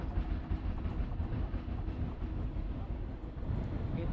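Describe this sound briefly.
A freight train of open wagons running past close alongside on the next track, loud: a rolling rumble of wheels with clatter over the rail joints.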